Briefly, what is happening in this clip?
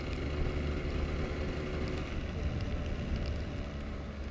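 Lambretta scooter's two-stroke engine running at road speed, under heavy wind noise on the handlebar microphone.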